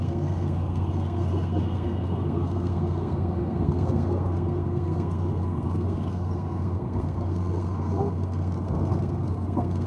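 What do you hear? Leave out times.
Inside a Virgin Trains Class 390 Pendolino electric train running at speed: a steady low rumble and hum of the carriage on the rails.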